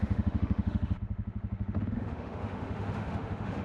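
Four-wheeler (ATV) engine running with a fast, even pulsing beat. About two seconds in the note picks up and turns smoother as the machine pulls away under throttle.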